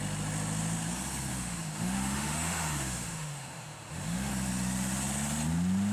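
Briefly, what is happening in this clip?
Toyota Land Cruiser turbo-diesel engine revving hard under load while the tyres spin in soft sand. The revs rise and fall several times.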